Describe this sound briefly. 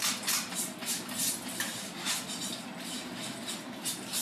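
Foam paint brush dabbing and wiping white paint onto a metal pizza pan.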